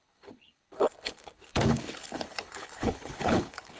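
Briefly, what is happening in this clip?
A few sharp knocks.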